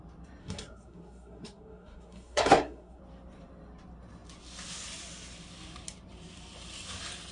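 Kitchen handling sounds: a few small clicks, one loud short clunk a little under two and a half seconds in, then two stretches of soft, hissing rustle.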